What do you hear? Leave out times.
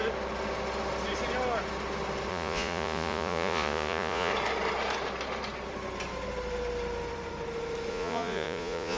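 Clark forklift engine running at idle.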